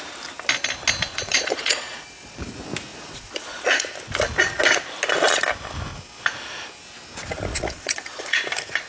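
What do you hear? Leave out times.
Metal transmission gears and shafts of a 2008 Yamaha YZF-R6 engine clinking and clicking against the crankcase as they are handled and lifted out. Light, irregular clinks.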